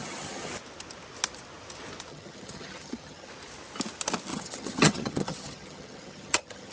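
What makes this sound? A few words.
camping gear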